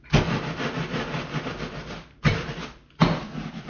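Wooden rolling pin rolled over a plastic zip-top bag of Cap'n Crunch cereal, crunching and crushing it to a fine crumb, in three strokes: one long pass of about two seconds, then two shorter ones.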